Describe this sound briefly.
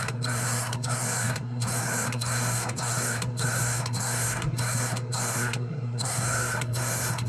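Gaahleri airbrush spraying primer in repeated short bursts of hissing air, each cut off briefly as the trigger is let off, fed by a battery-powered mini compressor.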